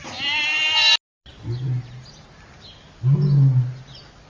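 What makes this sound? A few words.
goat; lion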